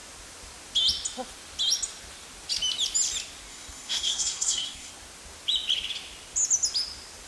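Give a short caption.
Forest birds calling.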